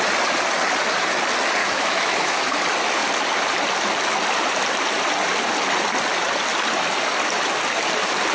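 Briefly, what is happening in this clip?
Shallow mountain stream flowing steadily over a bed of stones and cobbles.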